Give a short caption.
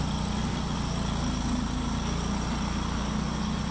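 Bandit SG-40 stump grinder's engine running steadily under load as its spinning cutter wheel grinds a stump into chips.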